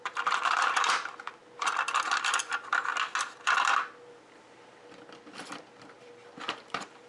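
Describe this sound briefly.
Pens rattling and clattering inside a clear plastic pen case as it is picked up and rummaged through.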